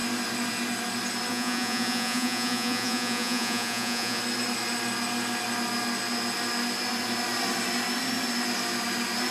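Electric motors and rotors of a small remote-controlled rotorcraft hovering, a steady high whine that holds an even pitch.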